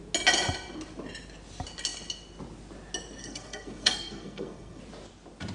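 Cutlery and plates clinking at a dinner table: several separate clinks, each ringing briefly, the loudest about half a second in, again past the middle and near the end.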